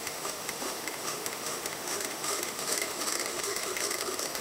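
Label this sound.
clicking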